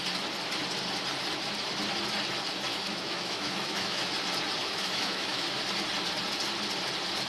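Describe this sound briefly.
Flexible screw conveyor running steadily: its electric drive motor and turning auger make a low hum under a loud, even hiss of granular material pouring from the discharge head.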